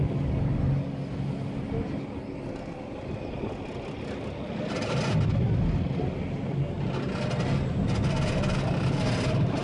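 Tour boat's engine running as the boat pulls away from the pier, a steady low hum that swells louder with a noisy rush a little past halfway through.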